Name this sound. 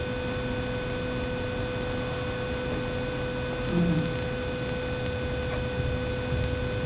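dog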